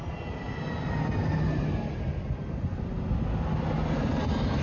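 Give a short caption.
Diesel railcar approaching and passing close by.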